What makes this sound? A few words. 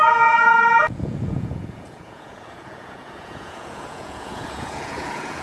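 police siren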